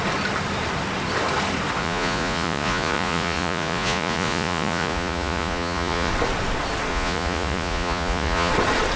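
Swimming-pool water splashing and lapping as a person swims, over a steady hiss; the splashing grows louder and choppier about halfway through.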